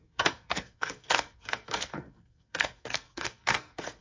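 Tarot deck being shuffled by hand: a quick run of crisp card slaps, about four a second, with a short pause a little past the middle.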